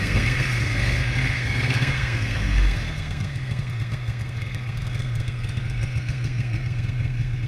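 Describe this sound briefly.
Polaris Switchback Assault 800 snowmobile's two-stroke twin engine running on the trail, the throttle rising and falling.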